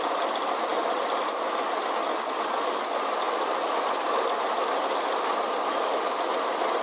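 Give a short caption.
Kartar TAF 360 rice combine harvester working through the crop: engine and threshing machinery running with a steady mechanical clatter.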